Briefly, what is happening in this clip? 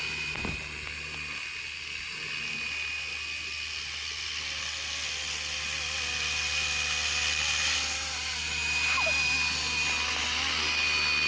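FW450 RC helicopter flying, its rotor whirring over a steady high motor whine. It grows louder as the helicopter comes down close to land.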